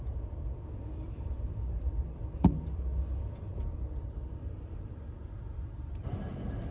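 Low, steady rumble of a passenger train at the platform, with one sharp click about two and a half seconds in.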